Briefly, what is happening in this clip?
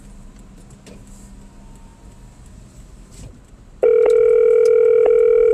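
Outgoing phone call ringing.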